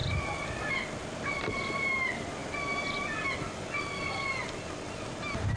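A bird calling repeatedly: a run of short, level-pitched calls about one a second, some dropping in pitch at the end, over light wind on the microphone.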